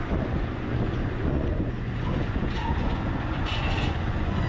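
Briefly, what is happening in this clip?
Car driving on a street: a steady low rumble of engine and tyre noise.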